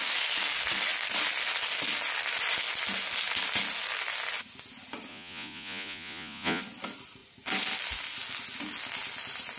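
Tapioca ada dosa sizzling in oil on a hot tawa, just flipped onto its uncooked side. The sizzle cuts off suddenly about four seconds in, comes back loud about three seconds later, and fades gradually toward the end.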